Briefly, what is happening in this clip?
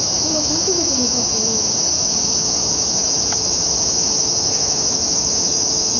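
Steady, high-pitched insect drone that runs on without a break.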